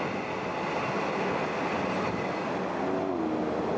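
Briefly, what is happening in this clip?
Melbourne Metro electric suburban train running past.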